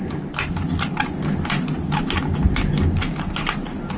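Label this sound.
screwdriver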